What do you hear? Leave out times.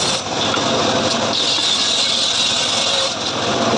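A homemade circular saw bench ripping a log lengthwise, the big blade cutting steadily through the wood.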